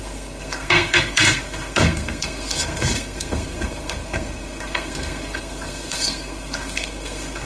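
Metal hardware of an optics mount being handled: an angle bracket and screen holder on an upright metal pole. Four sharp metallic clicks and knocks come in quick succession about half a second in, followed by a few fainter ticks.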